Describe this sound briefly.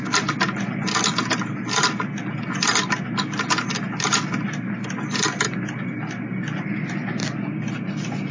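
Singer 66 lock-stitch sewing machine worked slowly through the fabric.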